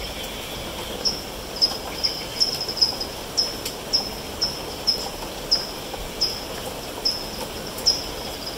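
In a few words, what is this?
animal chirp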